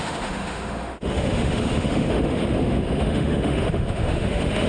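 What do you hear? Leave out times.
Rental go-kart engines. A kart comes past the trackside.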